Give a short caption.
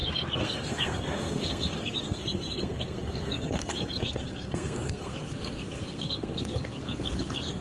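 A boxful of day-old Turken (naked neck) chicks peeping nonstop, many short high cheeps overlapping, over a steady low background noise with a few sharp clicks.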